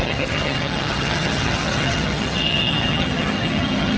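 Street traffic noise, a steady mix of passing vehicles, with a brief high-pitched sound a little over halfway through.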